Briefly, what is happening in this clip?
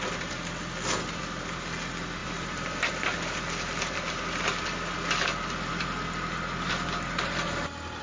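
Kubota B2261 compact tractor's three-cylinder diesel running steadily under load, driving a front PTO flail mower that mulches cleared ground. Frequent sharp cracks and knocks come from the flails striking sticks, roots and debris.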